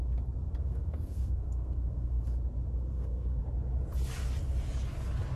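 Steady low rumble in a car's cabin, with a few faint clicks and a brief hiss about four seconds in.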